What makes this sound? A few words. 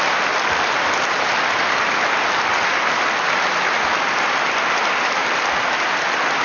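applause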